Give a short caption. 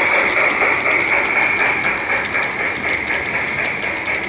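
Large-scale model steam locomotive and its narrow-gauge train running past on garden railway track. It makes a rapid rhythmic running sound that is loudest early and fades as the train moves away, over a steady high-pitched hum.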